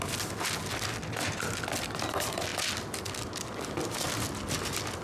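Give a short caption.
Photo album pages and photographs being handled.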